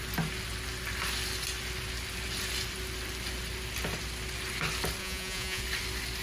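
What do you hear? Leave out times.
Floured beef short ribs sizzling in hot oil in a frying pan as they brown. Metal tongs click against the pan now and then as the pieces are turned.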